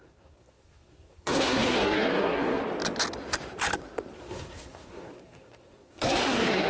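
Two gunshots about five seconds apart. Each is sudden and loud, with a long echo dying away through the forest, and a few sharp clicks follow each shot.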